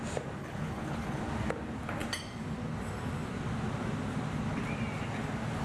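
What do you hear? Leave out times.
Wire whisk beating pancake batter in a bowl, its wires clicking and clinking against the bowl in irregular bursts, over a steady low hum.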